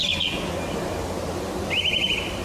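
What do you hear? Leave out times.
Evening songbirds singing.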